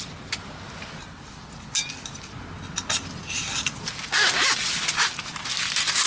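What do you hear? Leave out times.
Metal parts of a portable mini roaster grill clinking, knocking and scraping as it is unpacked and assembled.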